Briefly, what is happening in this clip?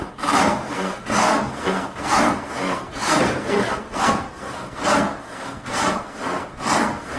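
Shop-made Roubo-style frame saw resawing a small block of walnut by hand.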